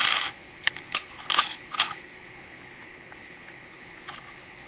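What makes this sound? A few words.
Lego pieces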